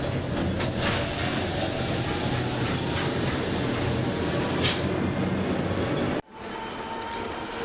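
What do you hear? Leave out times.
Electric rack railcar of the Monte Generoso railway running, heard from inside.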